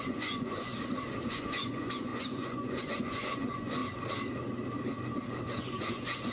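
Vocal imitation of a train running along the track: a steady whine with a rapid clatter repeating over it.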